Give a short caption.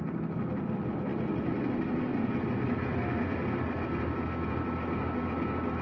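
Live band holding a loud, dense drone of sustained tones, likely distorted electric guitar through effects.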